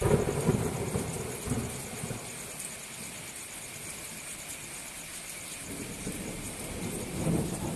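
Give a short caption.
Heavy rain pouring steadily on a road and foliage.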